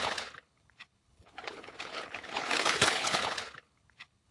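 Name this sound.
toy truck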